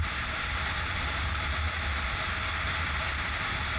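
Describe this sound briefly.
Skis running over snow, with wind rushing on a head-mounted camera's microphone.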